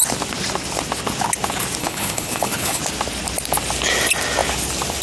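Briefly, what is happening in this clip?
Hand-work on a small Walbro carburetor: irregular clicks, scrapes and rustles of metal parts and a cloth shop rag as the float-bowl nut is loosened and the bowl taken off.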